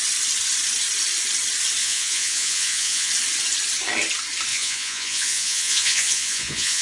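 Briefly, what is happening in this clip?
Bathroom sink tap running steadily as a face is washed under it, with a few brief splashes.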